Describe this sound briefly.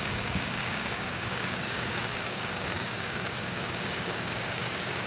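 Ground-beef patties frying on a hot flat-top griddle with raw sliced onion piled on top: a steady, even sizzle.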